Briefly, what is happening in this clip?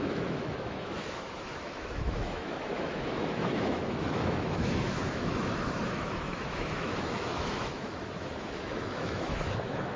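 Sea surf washing in, with wind buffeting the microphone: an even rushing that swells and eases.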